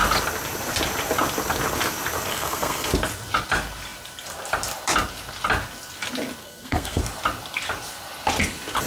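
Wooden spoon stirring a pot of simmering sinigang soup with shrimp and vegetables: scattered light knocks against the pot and soft liquid sloshing.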